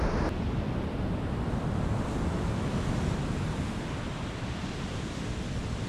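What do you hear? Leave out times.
Ocean surf with wind buffeting the microphone: a steady, loud rushing noise.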